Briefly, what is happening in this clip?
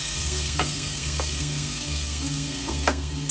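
Ginger frying in a little hot oil, sizzling and stirred with a spatula that clicks against the pan.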